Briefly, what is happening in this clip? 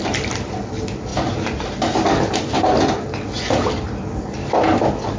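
Wooden spatula stirring a pot of stew, with irregular knocks and scrapes against the pot amid the wet sound of the stew moving.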